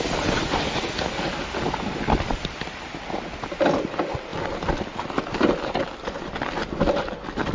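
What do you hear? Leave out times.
Specialized Rockhopper hardtail mountain bike riding a snowy, rocky singletrack: tyres crunching over snow and stones, with a constant patter of small knocks and rattles from the bike over the bumps.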